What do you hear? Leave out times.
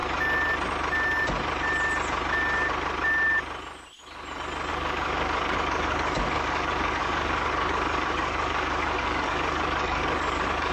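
A small motor and gearbox run steadily with a whine, driving a DIY mini toy tractor that pulls a plough through sand.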